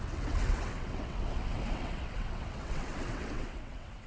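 Steady rushing of sea water and waves, with wind buffeting the microphone and a low rumble, easing slightly near the end.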